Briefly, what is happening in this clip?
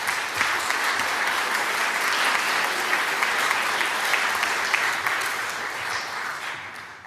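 Audience applauding in a concert hall.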